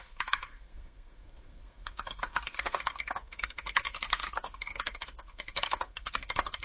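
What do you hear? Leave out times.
Typing on a computer keyboard: a few scattered keystrokes.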